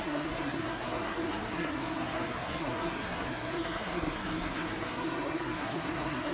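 Steady hum and rushing air of an airport railway station platform, with a constant mid-pitched drone from machinery running on or beside the platform.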